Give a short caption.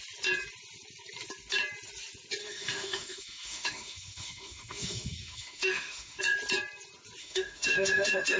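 Long metal spoon scraping and knocking against a brass pot while mutton is stirred and fried in masala, over a steady sizzle. The strokes come irregularly.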